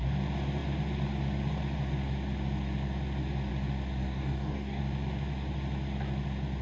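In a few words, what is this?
excavator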